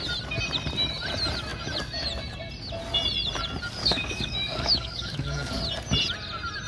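A flock of chickens clucking and chirping, with many short, high, downward calls coming thick and fast.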